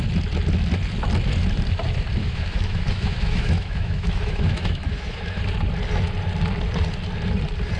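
Gravel bike ridden over a rough snowmobile trail: a steady rumble of wind buffeting on the microphone and tyre noise, with scattered knocks and rattles from the bumps.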